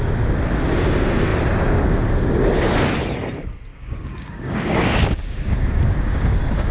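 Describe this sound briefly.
Wind rushing over the microphone of a camera mounted on a Slingshot reverse-bungee ride capsule as it flies and bounces. The rush comes in surges.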